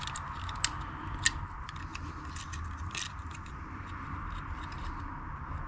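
Scattered small metallic clicks and ticks of hair clipper parts being handled, over a faint steady hum.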